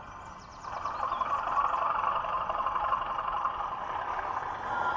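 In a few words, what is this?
model locomotive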